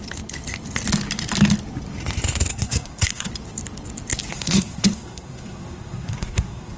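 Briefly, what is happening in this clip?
Snap-off utility knife blade shaving a bar of soap: a crisp crackling scrape with each stroke as curls and crumbs break away. The strokes come in runs with short pauses between them.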